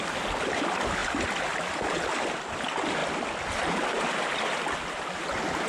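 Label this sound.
waves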